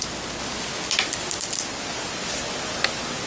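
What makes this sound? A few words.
paper wrapper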